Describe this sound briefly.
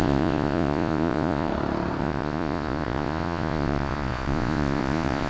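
Street traffic: motor vehicle engines running and tyres on the road.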